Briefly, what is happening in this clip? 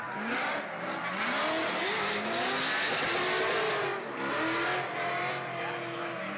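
Drift cars' engines revving hard, their pitch rising and falling again and again, over the loud hiss and squeal of tyres spinning into smoke.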